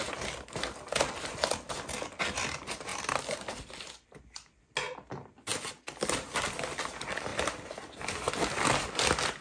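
Brown paper mailer crinkling and crumpling as it is cut open with scissors and pulled apart by hand, with a brief pause about halfway through.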